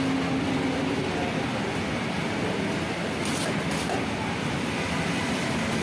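Steady mechanical hum of kitchen and street background. About three and a half seconds in come a few sharp clicks, as a metal scraper knocks against the steel counter while chopped chicken is scooped up.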